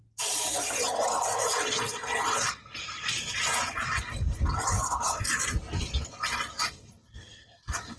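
Water from a garden hose nozzle forced into the thermostat-housing opening of a 1961 Metropolitan engine, rushing and gurgling through the block as the cooling system is flushed of rust and sediment. The flow cuts off briefly just before half a second in and again about seven and a half seconds in.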